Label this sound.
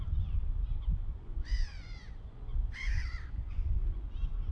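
bird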